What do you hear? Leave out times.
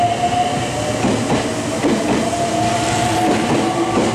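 Meitetsu 3300 series electric train pulling away from the platform: the whine of its VVVF inverter and traction motors rises in pitch as it accelerates, with wheels clacking over rail joints.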